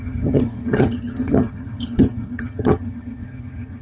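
Wet trevally being moved and laid down on a wooden table: about six short, soft slaps and knocks over the first three seconds, with a faint steady hum underneath.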